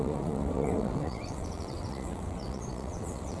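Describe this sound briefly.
Outdoor background rumble with a few short, high bird chirps and twitters.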